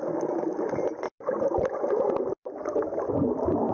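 Muffled underwater water noise picked up by a camera submerged in its housing: a dense, dull rush with scattered crackles. It stops dead twice for a moment, about a second in and again past halfway.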